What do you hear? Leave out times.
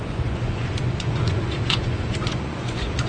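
Scattered light clicks and rattles of a plastic wiring harness and connector being handled in an engine bay, as the electrical plug is worked back onto an oil pressure sensor, over a steady low hum.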